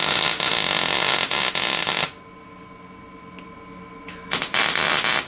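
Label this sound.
welder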